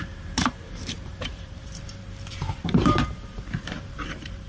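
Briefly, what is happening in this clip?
Scattered light clicks and clinks from the lid and jar of a mixer-grinder being handled with the motor off.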